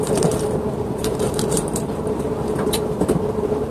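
Scattered light clicks and rustles of clear plastic hamster-cage parts being handled and fitted together, over a steady faint hum.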